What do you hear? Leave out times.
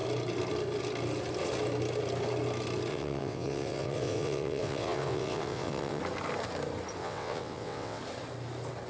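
Small portable cement mixer running, its drum turning and churning a batch of wet dyed concrete. A steady motor hum with a rhythmic chug from the turning drum.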